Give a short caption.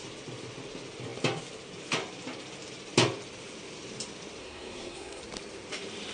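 Hard objects knocking and clattering: four sharp knocks.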